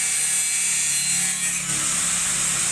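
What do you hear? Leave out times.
Handheld electric angle grinder grinding metal, a loud steady hiss with the motor's whine wavering as the disc bites, easing off briefly a few times.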